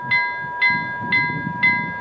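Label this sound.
crossing bell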